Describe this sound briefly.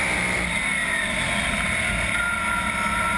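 A 410 sprint car's V8 racing engine under race power, heard on board.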